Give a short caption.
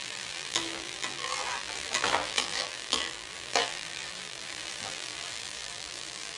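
A flat metal spatula scraping and clanking against a metal kadai as diced carrots, onion, beans and peas are stir-fried, over a steady sizzle.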